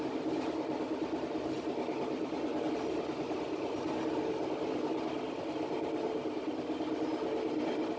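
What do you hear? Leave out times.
Passenger train running along the track at about 77 km/h, heard from the rear end of the last coach: a steady noise of steel wheels on the rails, with a few faint clicks.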